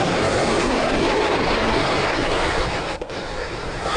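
Sea waves breaking on the beach in a steady rush, with wind buffeting the microphone; the sound drops out for a split second about three seconds in.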